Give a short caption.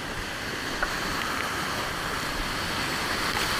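Steady rush of whitewater as a kayak runs a big-water rapid.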